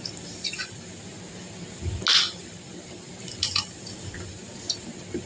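Thick curry gravy simmering in a clay pot, with faint, irregular pops of bubbles bursting at the surface; the loudest pop comes about two seconds in.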